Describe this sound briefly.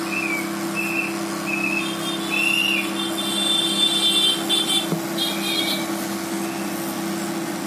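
A steady mechanical hum over a hiss, from a motor or fan running.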